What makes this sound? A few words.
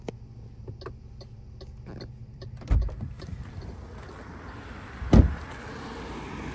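car door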